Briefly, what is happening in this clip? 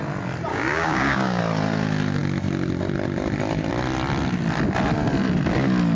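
Motocross bike engines revving up and down over and over, the pitch rising and falling in repeated sweeps.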